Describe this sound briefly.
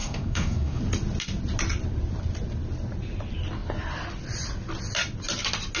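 Small metal spoons clinking and scraping against ceramic plates as two people scoop up chatpate, a run of sharp, irregular ticks.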